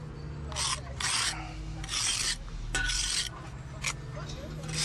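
Steel brick jointer drawn along fresh mortar joints in a brick wall, tooling the joints. It makes short, rasping scrapes, about eight of them, each under half a second, at an uneven pace.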